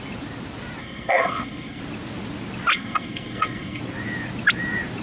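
Female common quail (batair) calling: one rasping note about a second in, then a string of about seven short, sharp call notes, some in quick pairs, with faint softer notes between.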